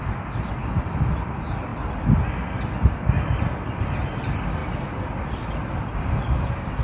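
Crows cawing now and then over a steady low wind rumble and bumps on the phone's microphone.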